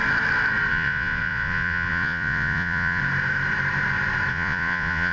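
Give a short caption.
Modified race car's engine running hard at racing speed, heard on board, its pitch rising and falling slowly as the throttle changes through the turns and down the straights.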